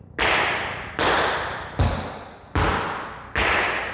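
Metal-plated tap shoes striking a wooden floor in five sharp, evenly spaced taps a little under a second apart, each ringing briefly in the room. This is a cramp roll played slowly, stroke by stroke: toe, toe, heel, heel.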